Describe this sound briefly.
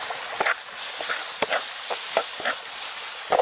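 Shallow water running over stones, a steady hiss broken by scattered small splashes and clicks.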